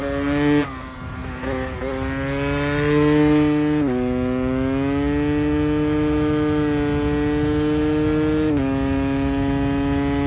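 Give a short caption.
GasGas EC 300 two-stroke single-cylinder supermoto engine, fitted with an S3 cylinder head, heard from on board under hard acceleration. The revs climb and hold high with a brief drop at each upshift.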